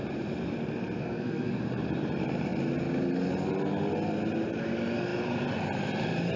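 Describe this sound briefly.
A long line of motorcycles riding past one after another, their engines running continuously. Now and then an engine rises in pitch as a bike accelerates past.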